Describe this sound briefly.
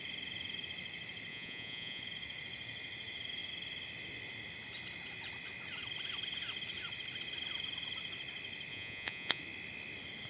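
Night chorus of crickets and other insects: steady shrill trilling in several layers, with pulsed trills that swell and fade.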